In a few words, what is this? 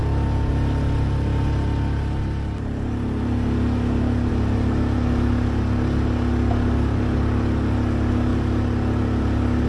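boat motor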